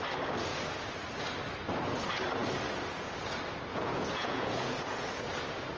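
iPak TF200D tray-forming machine running while it folds cardboard trays. A loud, steady rushing noise is broken by repeated thumps and clatter.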